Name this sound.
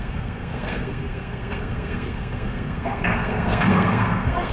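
crane engine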